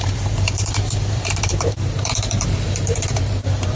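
Steering-wheel volume roller of a Li Xiang One clicking through its detents as it is scrolled, in four quick runs of ticks over a steady low hum.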